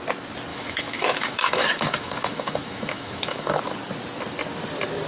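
Fingers typing on a laptop keyboard: irregular key clicks, in a quick run about half a second in, then scattered taps.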